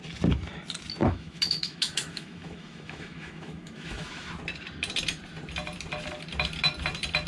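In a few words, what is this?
hand tools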